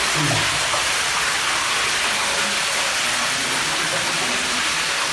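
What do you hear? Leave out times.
Steady hiss of falling water: a small grotto fountain, a thin stream poured from a statue's vase splashing into a rock pool.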